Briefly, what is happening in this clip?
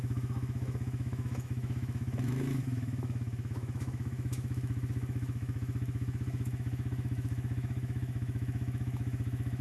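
Four-wheeler ATV engine idling steadily.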